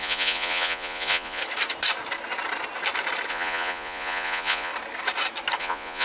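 Light scratching and a handful of sharp clicks, a second or so apart, as fingers rub and press along a plastic laptop screen bezel, cleaning off old adhesive, over a steady low hiss.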